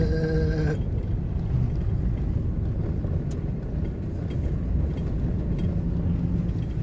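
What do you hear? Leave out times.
Cabin sound of a Cummins turbo-diesel pickup driving on a gravel road: a steady low rumble of engine and tyres, with many small clicks and rattles from the gravel.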